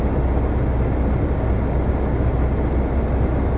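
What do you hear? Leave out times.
Steady low rumble of car cabin noise while stopped at a junction.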